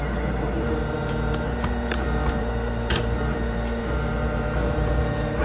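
Lulzbot Mini 3D printer's stepper motors whining as the head and bed move, holding a few steady tones that change pitch every second or so, with a few faint clicks.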